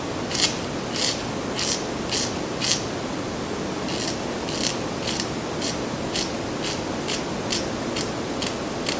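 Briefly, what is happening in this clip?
Annie hair shears snipping the ends of long, straight wig hair to blunt them.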